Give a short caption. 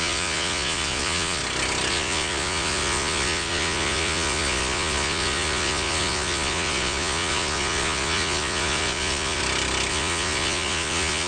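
Motor bangka (outrigger boat) engine running steadily at one constant speed.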